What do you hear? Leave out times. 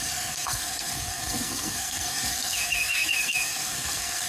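Fish frying in hot grease in an outdoor propane fryer pot: a steady sizzle with faint crackles.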